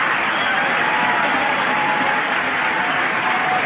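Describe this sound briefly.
Large audience applauding steadily.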